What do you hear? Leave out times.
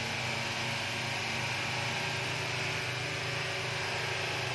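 Motorboat engine running steadily at cruising speed, with a steady hiss of water and wind, heard from inside the boat's enclosed cabin at the helm.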